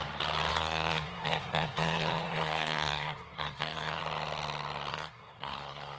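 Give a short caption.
Tractor engines running hard under load, a deep steady engine sound.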